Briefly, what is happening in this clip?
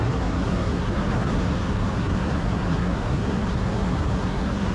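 Steady rush of fast-flowing river water, an even noise with no breaks.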